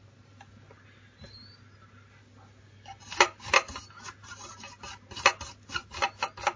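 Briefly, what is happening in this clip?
Clicks, taps and knocks as a model locomotive body is handled and pressed on a table, in several short flurries.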